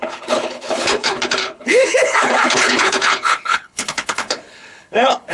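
A sharp knife sawing and ripping through a snare drum head in quick rasping strokes, then a few short sharp scratches about three and a half seconds in. Both the top and bottom heads of the drum are cut through.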